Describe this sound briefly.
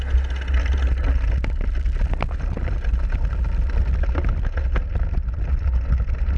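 Wind buffeting a handlebar-mounted camera's microphone while a cyclocross bike rides over bumpy grass and dirt, with a steady low rumble and frequent knocks and rattles from the frame and handlebars.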